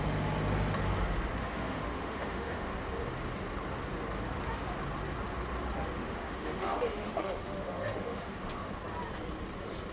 Recording the street ambience at 'A La Tour Eiffel' Café - Zoom H1